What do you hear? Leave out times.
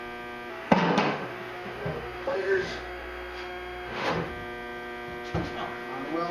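Steady electrical hum from a powered MIG welder, with scattered clicks and knocks.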